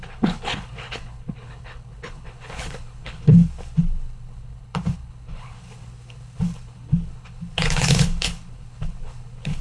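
Stiff cardboard photo mailers handled on a table: scattered taps, slides and rustles, with a sharp knock about three and a half seconds in and a longer scraping slide of about half a second near the end, over a steady low hum.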